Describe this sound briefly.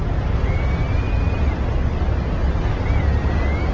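A steady rush of surf and wind with a low rumble of wind on the microphone.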